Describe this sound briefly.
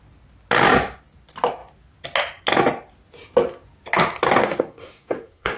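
Crunching of someone biting and chewing crispy fried chicken, in irregular crackly bursts.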